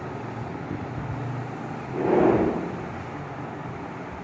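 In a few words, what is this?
board duster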